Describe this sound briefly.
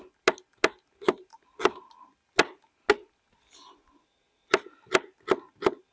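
Wide-bladed kitchen knife slicing shallots on a wooden cutting board.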